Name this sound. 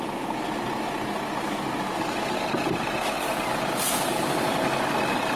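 truck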